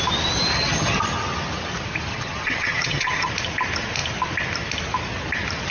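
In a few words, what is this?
rain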